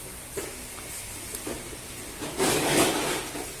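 Hands handling a random orbital sander and the paper hook-and-loop sanding disc fitted to its pad: faint knocks and rubbing, with a louder scraping rustle lasting under a second about two and a half seconds in.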